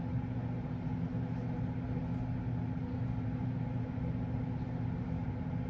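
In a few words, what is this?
room tone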